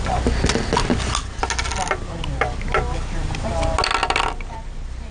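A Polaroid print coater and a freshly developed print being handled: a run of small, sharp clicks and taps, about half a dozen, with the loudest near the start and again about three and a half seconds in.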